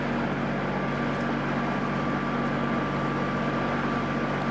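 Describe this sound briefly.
Steady mechanical drone with a constant hum running under an even noise, ending abruptly.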